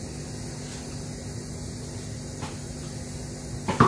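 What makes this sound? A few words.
kitchen clatter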